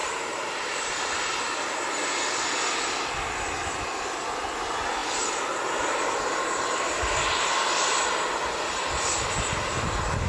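Bombardier DHC8-Q400 turboprop airliner on the ground at engine start: a steady mechanical hum with a thin high whine. Low rumbling swells and fades, heaviest near the end.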